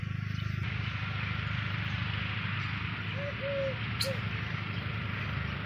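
Outdoor background noise: a steady low hum under an even hiss, with three short arching calls about three and a half seconds in, followed by a single sharp click.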